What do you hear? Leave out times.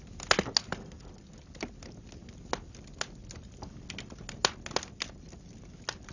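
Wood fire burning in a fireplace: irregular crackles and sharp pops from the burning logs over a steady low rumble of flames.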